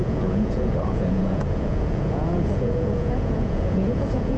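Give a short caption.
Steady cabin noise inside a Boeing 787 airliner as it starts to move from the gate: a constant low rumble with a steady hum, with passengers' voices talking over it.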